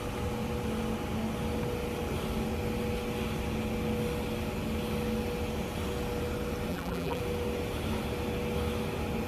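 Steady mechanical hum and hiss of hospital room equipment and ventilation, with a few faint steady tones running through it.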